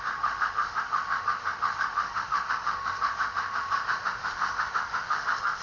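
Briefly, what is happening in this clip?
Soundtraxx Tsunami DCC sound decoder in an HO brass N&W K1 steam locomotive model, playing a steady, even rhythm of steam exhaust chuffs through the model's small speaker.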